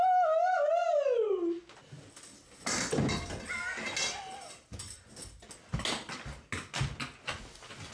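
A person's high, wavering wail, held for about two seconds and falling in pitch at the end. Then scattered knocks, thumps and rustles.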